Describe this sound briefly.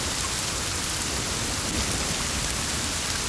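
Steady rain, an even hiss with nothing standing out from it.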